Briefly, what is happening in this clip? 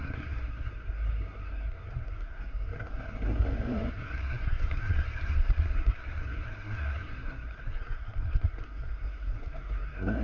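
Two-stroke motocross bike engine revving hard under load, its pitch climbing and dropping again and again as the rider works through the gears.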